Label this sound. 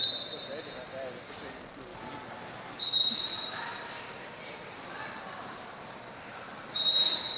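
whistle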